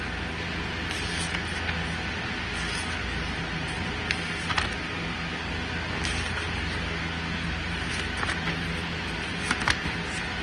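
Steady background hiss and low hum, with scattered light clicks and rustles from the paper pages of a car owner's manual being handled and turned.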